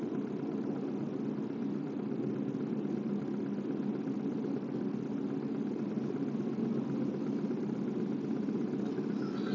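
Steady low hum of a car heard from inside the cabin, the engine running at an even pitch with no revving.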